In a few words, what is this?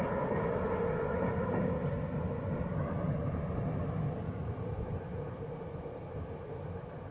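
locomotive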